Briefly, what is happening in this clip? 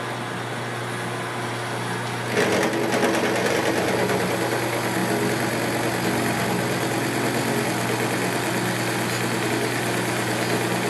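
Mill-drill spindle running under power.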